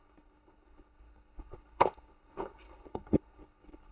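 Three sharp little metal clicks, the first the loudest, as steel tweezers and small parts knock against a watch movement in its holder, over a faint steady hum.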